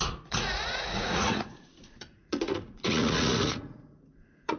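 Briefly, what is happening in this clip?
Cordless drill-driver backing screws out of a dryer's sheet-metal panels.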